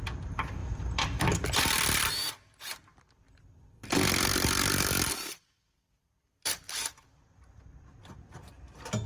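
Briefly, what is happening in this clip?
Cordless Milwaukee impact driver loosening the 13 mm bolts that hold a factory fuel lift pump to a truck's frame rail.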